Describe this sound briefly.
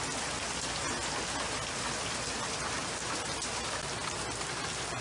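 Steady rain falling on leafy shrubs and wet pavement: an even hiss dotted with many small drop ticks.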